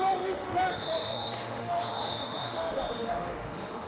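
Overlapping voices of spectators and coaches calling out in a large, echoing hall, with a few sharp knocks among them.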